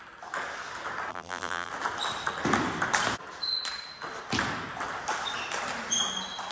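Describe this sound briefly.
Table tennis ball knocked back and forth.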